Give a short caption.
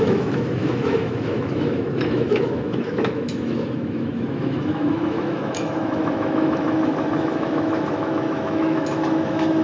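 EZ-Lift tracked spider lift running with a steady mechanical hum while it is being worked, with scattered metal clicks and clanks.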